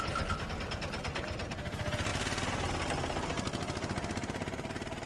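Motorcycle engine running under way, a fast, even pulsing note that swells about one and a half seconds in and fades away near the end.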